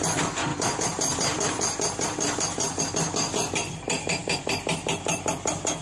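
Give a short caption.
Excavator-mounted hydraulic breaker hammering its chisel into rock: rapid, even blows, with the excavator's engine running under them.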